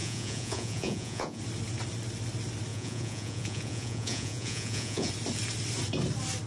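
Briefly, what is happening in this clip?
Chicken fried rice stir-frying in a steel wok: a metal ladle scrapes and knocks against the wok at irregular intervals, often several strikes in quick succession. A steady sizzle and rushing hiss run underneath.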